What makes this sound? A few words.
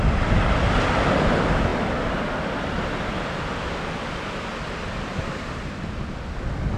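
ocean waves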